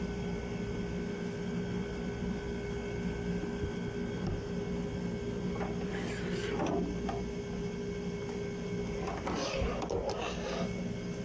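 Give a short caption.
Steady electrical hum with several fixed tones from a plugged-in kitchen appliance.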